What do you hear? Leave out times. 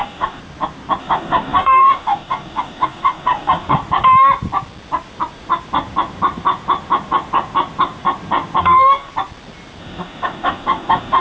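A hen cackling around laying an egg.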